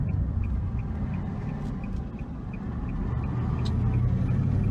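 Inside a car, a low engine and road rumble, with the turn-signal indicator ticking about three times a second. The rumble grows stronger near the end.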